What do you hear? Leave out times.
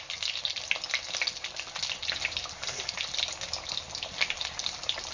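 Samosas frying in hot ghee in an aluminium pan: a steady sizzle thick with rapid small pops and crackles.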